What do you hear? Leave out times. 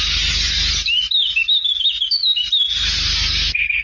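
A dense chorus of many birds chirping, with quick high chirps overlapping continuously.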